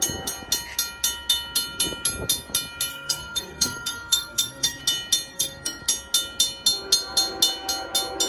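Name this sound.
crossing bell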